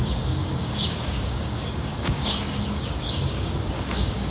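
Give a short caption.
Potting soil pouring and rustling from a tub into a fabric-lined crate, with small birds chirping repeatedly in the background.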